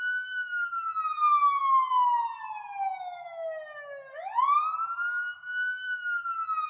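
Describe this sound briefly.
Police car siren on a wail cycle.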